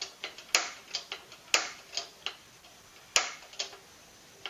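Piezo ignition knob of a single-burner gas stove being turned, making sharp clicks about a second apart, each followed by a few lighter ticks. The burner has not caught yet.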